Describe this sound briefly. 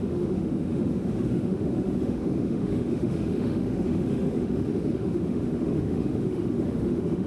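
Steady cabin noise of a Boeing 737-800 in the climb: its CFM56-7B jet engines and the airflow over the fuselage, heard from inside as an even low rush.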